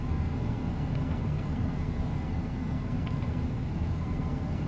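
Steady low rumble of the VW Passat idling, heard from inside the cabin, with a few faint, short clicks from the diagnostic scanner's buttons being pressed.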